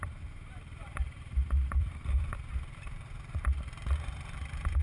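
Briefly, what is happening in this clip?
Wind buffeting a helmet-mounted action camera's microphone in irregular gusts while being towed over snow, with scattered sharp clicks and knocks.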